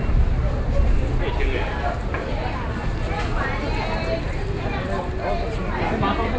Daren Rd., Yancheng Dist. - Traditional Market
Walking through the Traditional Market